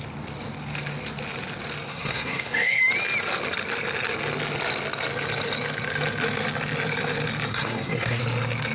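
Small child's bicycle rolling and rattling over leaf-strewn asphalt, with scattered light clicks. A brief high squeal rises and then holds about two and a half seconds in.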